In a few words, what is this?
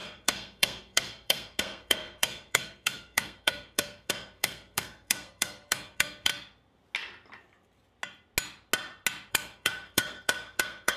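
hammer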